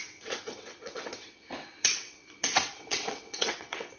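Pizza cutter wheel rolling through the crust and clicking and scraping against the pizza pan as the pizza is sliced, in a series of irregular sharp clicks.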